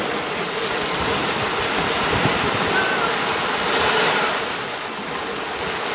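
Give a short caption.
Sea waves washing onto a beach.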